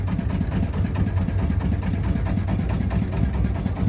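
Engine of a small fishing boat running steadily under way, with a fast, even beat.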